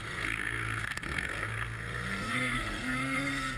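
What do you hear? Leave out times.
Dirt bike engines revving up and down as the bikes are ridden through snow, the pitch repeatedly climbing and falling.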